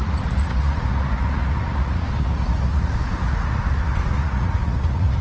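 Steady outdoor rumble of wind buffeting the microphone, mixed with distant road traffic.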